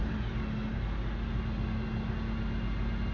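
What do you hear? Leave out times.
Diesel engine of a Dennis Eagle bin lorry running steadily, a low rumble with a steady hum.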